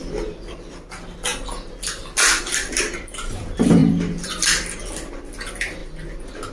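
Close mouth sounds of eating pani puri: wet chewing, lip smacks and small crunches, with sharp clicks, the loudest about two seconds in. A brief low hum from the eater about three and a half seconds in.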